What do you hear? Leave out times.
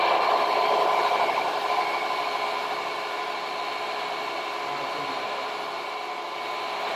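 Delta belt-and-disc combination sander running empty with a freshly fitted sanding belt: a steady motor hum and belt hiss while the belt tracking is adjusted.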